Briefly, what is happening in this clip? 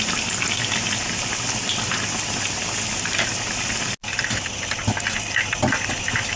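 Pirozhki deep-frying in hot vegetable oil.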